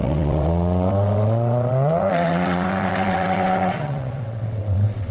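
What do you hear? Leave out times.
BMW 325 straight-six engine in an M3 DTM replica, running steadily with a lumpy, pulsing note.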